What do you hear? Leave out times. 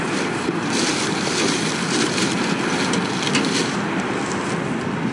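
Steady road noise and low engine rumble of a moving vehicle, with scattered rattles and knocks throughout.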